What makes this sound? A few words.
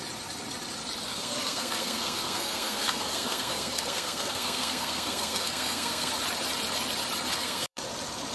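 rushing water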